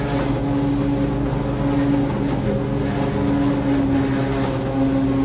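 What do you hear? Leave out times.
NordicTrack treadmill's drive motor and belt running steadily at a low walking speed, a continuous hum with a few steady pitched tones.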